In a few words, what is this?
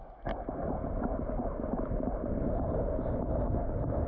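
stream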